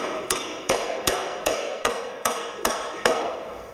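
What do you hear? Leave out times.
Hand hammer striking a steel tube assembly.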